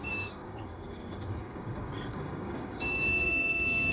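Luminous home inverter's low-battery warning buzzer, the sign of a run-down Exide battery. A short high beep comes about a quarter second in, then about three seconds in a continuous high-pitched tone starts and holds as the inverter cuts out.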